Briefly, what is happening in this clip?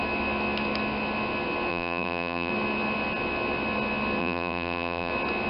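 Steady jet cabin noise of an Airbus A320-family airliner in flight: an even engine and airflow hum with several steady tones and a slow, regular throb.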